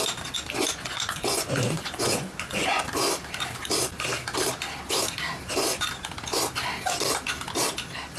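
Someone eating: short, irregular chewing and lip-smacking sounds mixed with light clinks of tableware, two or three a second.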